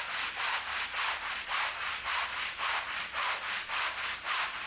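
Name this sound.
push broom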